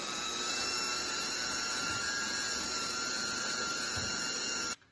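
Small KitchenAid food processor motor running at speed, churning heavy cream that has turned to butter, with a steady high whine. It cuts off suddenly about four and a half seconds in.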